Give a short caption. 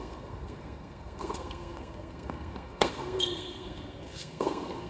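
Tennis rally on a hard court.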